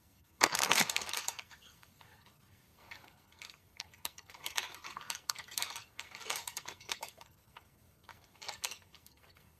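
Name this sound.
plastic bag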